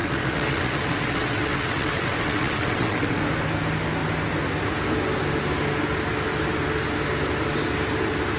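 A machine running steadily: an even hiss with a low hum beneath it that stays level throughout.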